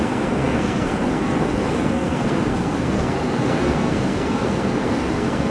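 Gas burner flame running with a steady, even rushing hiss.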